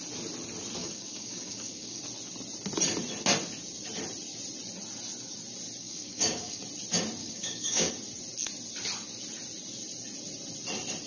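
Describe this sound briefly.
Kitchen handling sounds.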